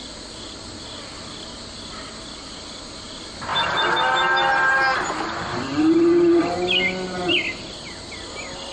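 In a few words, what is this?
cow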